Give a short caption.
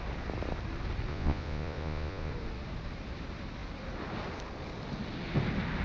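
Wind buffeting the microphone of a camera in paraglider flight.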